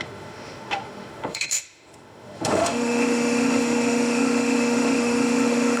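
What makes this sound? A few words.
drill press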